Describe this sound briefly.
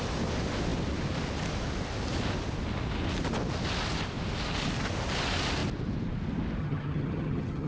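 Wind buffeting an action camera's microphone at skiing speed, a loud, steady rumble.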